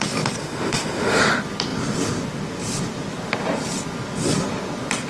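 Chalk on a blackboard as a diagram is drawn: several sharp, faint taps at irregular intervals, with soft scratchy strokes between them.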